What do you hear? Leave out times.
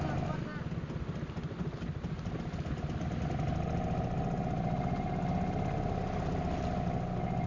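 Hangkai 6 hp outboard motor running under way, pushing an inflatable boat.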